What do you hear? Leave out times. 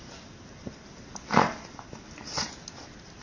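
Shiba Inu puppies snuffling and rustling through a fleece snuffle mat, faint throughout.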